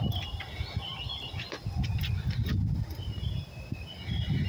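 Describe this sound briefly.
Small birds chirping repeatedly in the background, over irregular low rumbling noise on the microphone.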